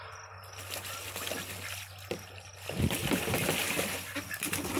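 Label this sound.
duck splashing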